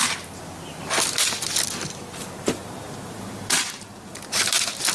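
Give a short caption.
Airsoft pump-action shotgun being fired and worked.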